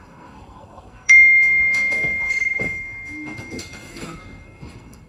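A single bell-like ding about a second in: one clear high tone that rings and slowly fades over about three seconds, over faint clicking and handling noise.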